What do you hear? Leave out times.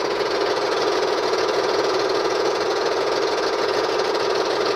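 Engine of a motorised outrigger boat (bangka) running steadily under way, a continuous knocking drone.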